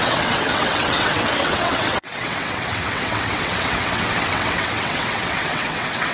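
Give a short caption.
Rain falling onto standing water, a steady hiss of many drops hitting the puddled surface.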